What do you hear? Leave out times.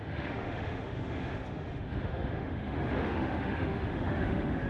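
Boeing 737-800 jet engines (CFM56-7B turbofans) at takeoff thrust during the takeoff roll: a loud, steady rushing jet noise with a thin high whine over it.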